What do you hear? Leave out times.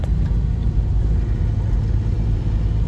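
A motor vehicle driving along a road: a steady low rumble of engine and road noise.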